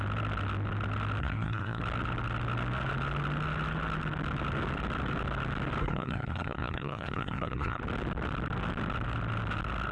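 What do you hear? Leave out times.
An autocross car's engine heard from inside the car, loud and steady in level, its pitch climbing and dropping again and again with throttle and gear changes as it drives hard on a dirt track. A steady high-pitched whine runs underneath.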